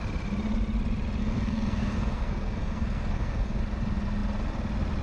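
Tiller outboard motor running steadily under way, a constant engine hum, with strong wind buffeting the microphone.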